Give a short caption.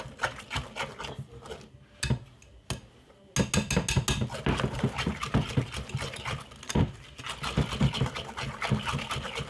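Wire balloon whisk beating cocoa powder into cake batter in a glass bowl, a fast run of clicking strokes as the wires strike the glass.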